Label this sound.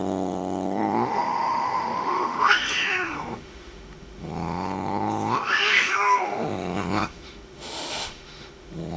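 cat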